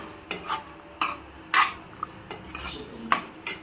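A long metal spoon stirring thick mutton curry in a pressure cooker, scraping and knocking against the pot in about nine short, irregular strokes.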